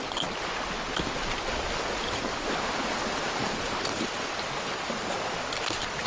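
Charcoal and stones in a stone fire ring being shifted by hand: a few sharp knocks, one about a second in and a louder one near the end, followed by a few lighter clicks, over a steady outdoor hiss.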